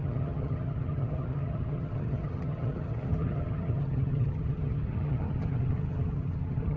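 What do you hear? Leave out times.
Car driving on a country road, heard from inside the cabin: a steady low engine and road rumble with a faint whine above it.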